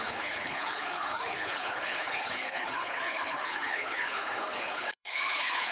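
Crowd of schoolchildren chattering, many voices overlapping at once. The sound cuts out for a moment about four and a half seconds in, then the chatter comes back louder.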